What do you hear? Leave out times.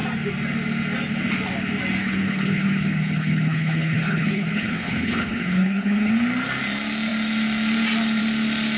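Engine of an 8500 lb class pulling truck running hard at high rpm.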